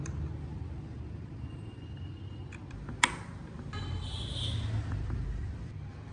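Handling noise as hands fit parts into a wooden model truck: a low rumble, with one sharp click about three seconds in.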